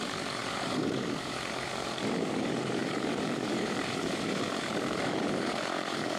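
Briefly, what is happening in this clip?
Light aircraft piston engines and propellers running as the planes taxi.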